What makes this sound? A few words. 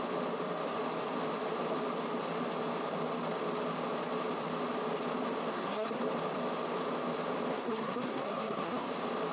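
road noise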